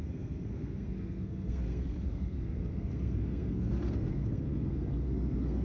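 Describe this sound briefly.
Inside the cabin of a Boeing 737 airliner landing, a steady low rumble of the engines and airflow.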